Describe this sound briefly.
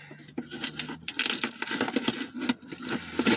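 A package being opened with a key: irregular scraping, tearing and rustling of the packaging.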